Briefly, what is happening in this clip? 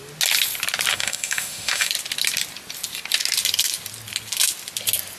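Small plastic seasoning sachets crinkling and being torn open.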